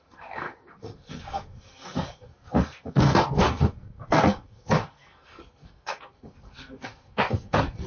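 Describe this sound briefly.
Bales wrapped in woven plastic sacks rustling and thudding as they are shoved into place and trodden down.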